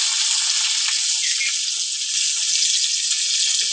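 Chopped onion and cumin seeds sizzling steadily in hot oil in a metal karahi, frying as a tempering. Near the end a spatula begins stirring, scraping against the pan.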